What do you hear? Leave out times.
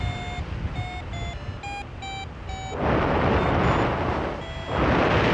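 Paragliding variometer beeping.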